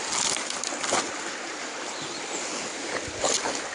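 Footsteps and scuffing on dry gravel and leaf litter: a few short, scattered crunches over a faint outdoor background.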